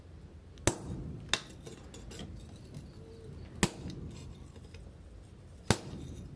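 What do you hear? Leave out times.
Sledgehammer striking a handled hot-cut chisel held on a heated steel sprocket over an anvil, cutting into the metal.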